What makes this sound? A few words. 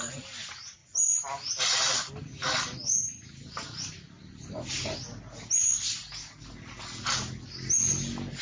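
bird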